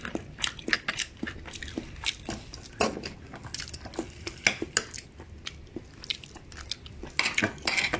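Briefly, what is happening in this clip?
Close-miked chewing and crunching of a chicken and tofu dish, with many small wet mouth clicks and a few louder bites.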